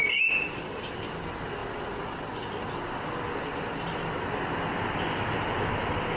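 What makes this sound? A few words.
birds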